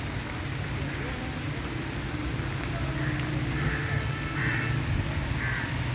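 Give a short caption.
Steady rain falling on a wet platform and railway tracks.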